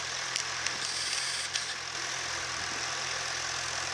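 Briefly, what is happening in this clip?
Nuffield (BMC) Mini tractor engine running steadily under load, pulling a two-furrow plough. It grows gradually louder as the tractor comes closer.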